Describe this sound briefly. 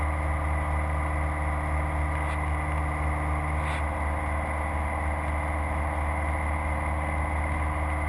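Light aircraft's piston engine and propeller running steadily at constant power, heard inside the cockpit in flight.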